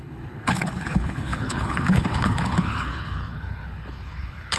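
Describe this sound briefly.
Hassar (armoured catfish) being handled out of a cast net and dropped into a plastic bucket of fish: a handful of sharp, irregularly spaced knocks.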